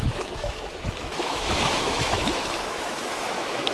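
Small sea waves washing and lapping against shoreline rocks, with wind buffeting the microphone in low thuds during the first half.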